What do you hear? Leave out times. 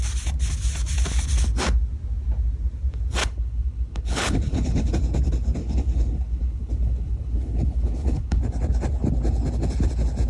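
Pencil scratching and rubbing on paper in quick strokes, sketching and shading.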